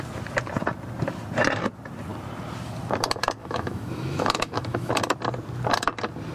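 Plastic golf cart bumper being fitted back onto the front body by hand: irregular clicks, knocks and scrapes of plastic against plastic.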